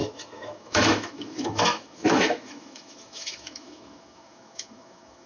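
Plastic front bezel of a Dell OptiPlex 9020 being unclipped from the metal case: a run of sharp plastic clicks and clatters as its clips snap free, the loudest about half a second in. A light scrape follows as the bezel comes away, then a single small tick.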